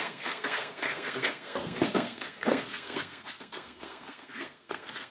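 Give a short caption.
Rustling, shuffling and light knocks of a person moving about on a wooden floor and handling things such as a blanket.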